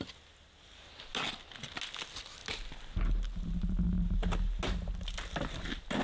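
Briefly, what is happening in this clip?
Ice axe picks swung into the ice of a frozen waterfall: a series of about six sharp, cracking strikes.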